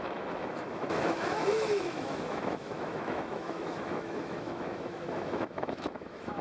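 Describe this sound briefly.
Wind buffeting the microphone over the rush of choppy sea water, heard from aboard a moving boat.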